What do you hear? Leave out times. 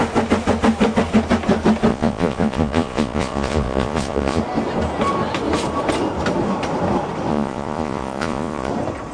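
Narrow-gauge steam locomotive #242 running past: a fast, steady beat of exhaust chuffs.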